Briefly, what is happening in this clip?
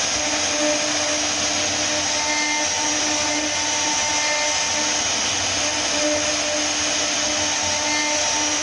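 CNC router's high-speed spindle carving wood.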